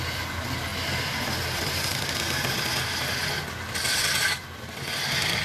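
Wood lathe running with a flat steel turning tool held against the spinning wooden pot: a steady scraping hiss over the motor's low hum. The scraping grows louder for about a second past the middle, then briefly eases off.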